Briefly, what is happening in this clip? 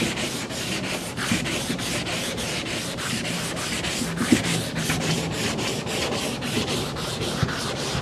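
Hand sanding block with 220-grit paper being run back and forth over body filler on the van's side body line, in rapid, even rasping strokes. It is shaping the filled dent.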